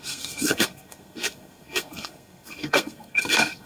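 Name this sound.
eating cereal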